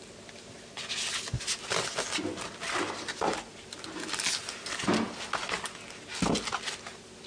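Paper cards and a cellophane-wrapped craft pack rustling and crinkling as they are handled, starting about a second in. There are two sharp knocks, one about three seconds in and one near the end.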